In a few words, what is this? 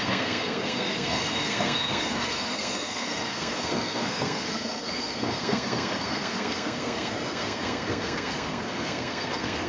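freight train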